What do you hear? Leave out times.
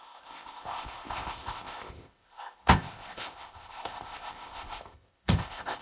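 LGB track-cleaning sponge, an abrasive block, rubbed back and forth over the brass rails of a G-gauge turnout to polish the rail surfaces, a steady scratchy rubbing with brief pauses.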